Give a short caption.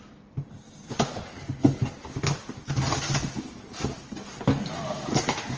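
Hands rummaging in a cardboard shipping box and lifting packed items out: a run of rustling and scraping with irregular knocks and clicks.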